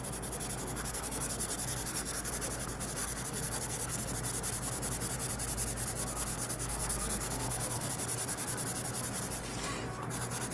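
A coloured pencil scratching on paper in rapid back-and-forth shading strokes, faint. It eases off near the end.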